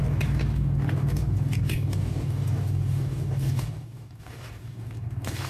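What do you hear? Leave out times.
Knife slicing a vegetable by hand.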